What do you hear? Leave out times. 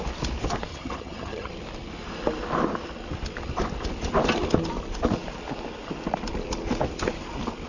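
Electric mountain bike being ridden over rough trail, heard from a chest-mounted action camera: wind rumble on the microphone, tyres on stones, and constant clicks and rattles from the bike.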